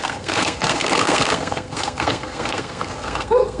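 Plastic packet of dried anchovies crinkling and rustling as it is handled and the fish are picked out of it, in irregular bursts that die down after about two and a half seconds.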